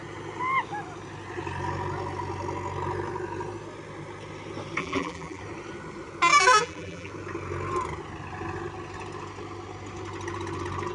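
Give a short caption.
Diesel engines of a VST tractor and a JCB backhoe loader running steadily as the tractor works a loaded trolley up a dirt slope.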